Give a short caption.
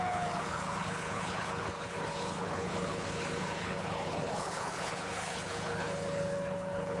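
A siren wailing, its pitch rising, holding briefly.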